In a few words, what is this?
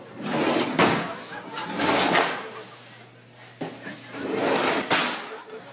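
drawer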